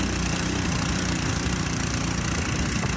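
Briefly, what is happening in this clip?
Small kart engines running steadily under load as two hitched karts pull against each other.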